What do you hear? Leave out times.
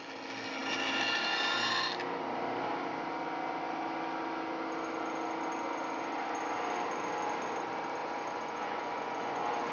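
Band saw cutting a thick wooden block along a curved line, with a rasping sound under load.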